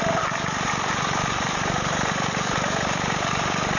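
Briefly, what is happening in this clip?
Bandsaw running steadily while its blade cuts through a block of wood fed by hand along a curved line.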